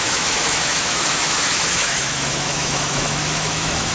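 Steady rushing noise of a car driving with the window open, wind and road noise mixed with fast floodwater in a creek running up to the top of its bank. A low engine hum joins about two seconds in.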